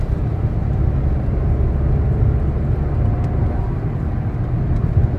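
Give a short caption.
Steady low rumble of engine and road noise from a moving car, heard from inside the cabin.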